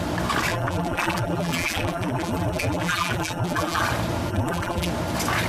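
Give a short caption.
Silicone spatula stirring shrimp and mussels in a hot enamelled pot: irregular scrapes and shell clatters over a steady sizzle, with a low hum underneath.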